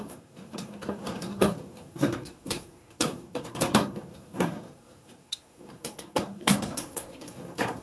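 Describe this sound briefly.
Clinking and rattling of small metal and plastic parts being handled, in irregular bursts of rapid clicks, as the transport-lock fittings are taken off the back of a washing machine.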